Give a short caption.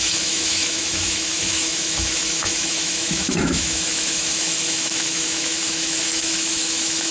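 Bell pepper strips sizzling steadily in a frying pan under a steady low hum, stirred now and then with a silicone spatula.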